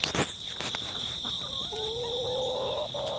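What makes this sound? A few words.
chicken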